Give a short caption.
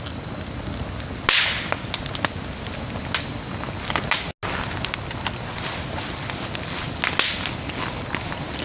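Wood campfire crackling, with scattered sharp pops at uneven intervals, over a steady high insect drone.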